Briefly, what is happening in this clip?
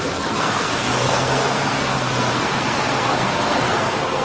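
City street traffic: cars driving past close by.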